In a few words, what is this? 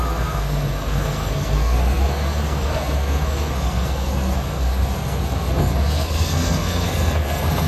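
construction machinery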